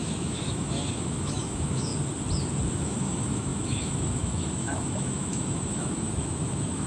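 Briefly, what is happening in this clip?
Rural outdoor ambience: a steady high-pitched insect drone, with short bird chirps scattered through and a low rumble underneath.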